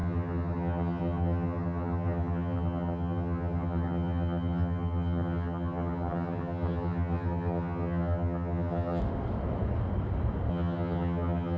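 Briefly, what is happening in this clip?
Steady low rumble of harbour ambience out of doors, with a faint thin high tone that comes and goes.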